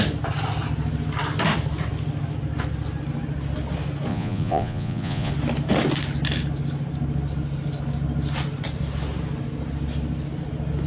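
Household things being handled on a floor: a few short knocks and rustles over a steady low hum.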